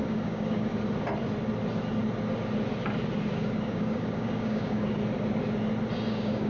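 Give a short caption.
Heavy-duty wrecker's diesel engine running steadily, with sharp metallic knocks and clanks from the rigging and trailer under load.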